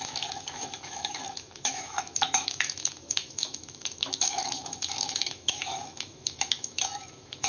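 Steel spatula scraping and knocking irregularly against a metal kadai as a dried red chilli, bay leaf and cumin seeds sizzle in hot mustard oil, the tempering for the dish.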